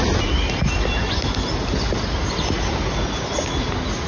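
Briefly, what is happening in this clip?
Scattered short bird chirps and faint high calls over a low rumble and soft background noise, with a few sharp clicks.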